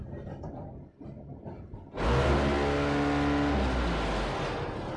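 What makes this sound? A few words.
block machine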